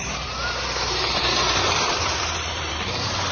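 Toy 4x4 RC rock crawler driving, its electric motors and gearbox running with a steady hiss.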